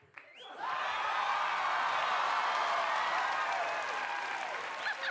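Studio audience breaking into applause about a second in, after a brief hush, with voices calling out over the clapping.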